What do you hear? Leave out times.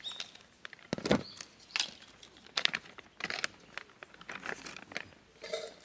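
Plastic bag crinkling and rustling in irregular bursts as it is cut open with scissors and handled, with light clicks as wooden skewers are pulled out of it.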